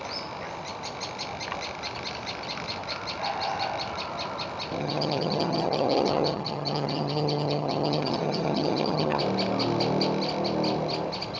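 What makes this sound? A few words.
songbird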